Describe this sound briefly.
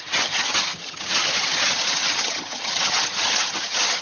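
Thin plastic carrier bag rustling faintly.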